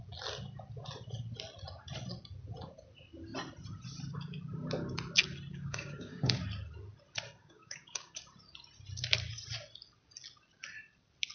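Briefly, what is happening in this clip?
A person chewing and crunching food close to the microphone, with many wet mouth clicks.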